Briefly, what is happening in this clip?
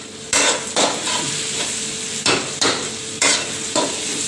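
Long steel spoon stirring sliced onions in a steel kadai, scraping and knocking against the pan at irregular intervals, over steady sizzling as the onions fry until soft.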